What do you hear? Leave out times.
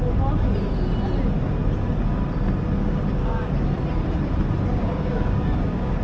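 Busy railway platform ambience: many people chattering and moving about, over a steady hum from trains standing at the platform.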